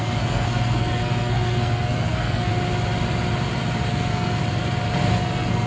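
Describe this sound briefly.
Boom truck's engine running with the crane hydraulics working.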